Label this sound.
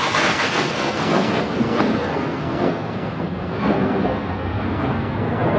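fighter jet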